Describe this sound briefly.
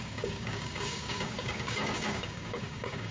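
Ground beef sizzling as it browns in a pot, with a utensil scraping and knocking against the pot again and again as the meat is broken up and stirred.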